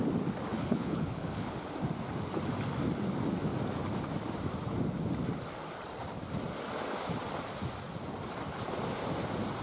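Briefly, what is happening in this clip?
Lake waves washing against driftwood and the flooded shoreline in uneven surges, with wind rumbling on the microphone.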